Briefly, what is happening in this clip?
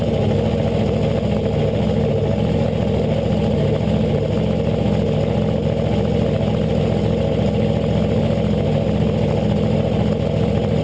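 Supercharged V8 of a nostalgia funny car idling steadily and loudly, heard close up from the cockpit.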